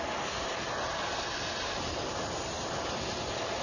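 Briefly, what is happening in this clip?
Paint being sprayed onto small model car parts.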